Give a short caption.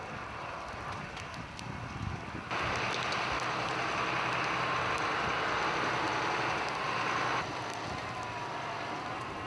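Burning brush and smouldering debris crackling, with wind on the microphone.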